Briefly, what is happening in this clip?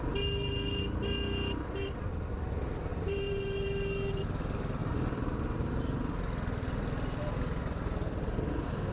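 Royal Enfield Standard 350's single-cylinder engine running under way through city traffic.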